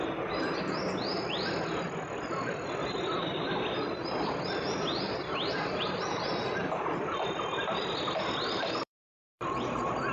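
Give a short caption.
Wild birds chirping.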